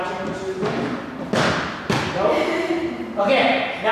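Voices talking, with a sharp thump about one and a half seconds in and a second, softer one about half a second later.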